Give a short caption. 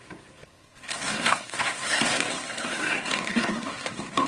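Clear plastic bag crinkling and rustling as hands work it open and pull it off vinyl model-kit parts.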